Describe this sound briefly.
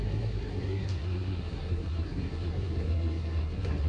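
Scania single-deck bus engine heard from inside the passenger saloon while the bus is driven, a steady low rumble that swells and eases several times as the engine note rises and drops back.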